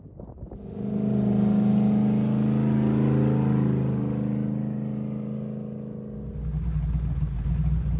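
Motor vehicle engine running. A steady droning engine note comes in about half a second in and slowly fades, then a deeper, louder engine rumble takes over about two-thirds of the way through.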